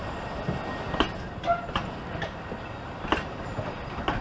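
Narrow-gauge railway passenger carriages rolling past, with a steady rumble and a few sharp clicks from the wheels on the track, spaced about a second apart.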